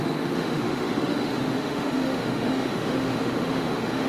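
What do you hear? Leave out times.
Steady chemical-plant machinery noise: a continuous rumble and hiss with a thin, steady high whine over it.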